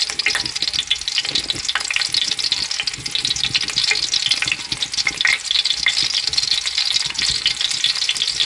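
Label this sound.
frying onion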